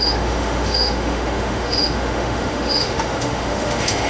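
A cricket chirping: four short, high chirps about once a second, over a steady background hiss.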